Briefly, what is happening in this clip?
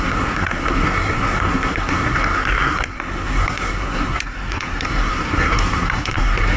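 Steady road noise of a bike riding along a wet road, a rushing hiss with a low rumble, broken by frequent sharp clicks and knocks.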